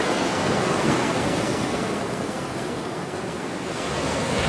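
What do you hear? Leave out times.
Ocean surf breaking and washing up a sandy beach.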